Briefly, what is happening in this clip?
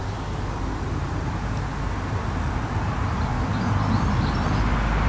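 Outdoor background noise.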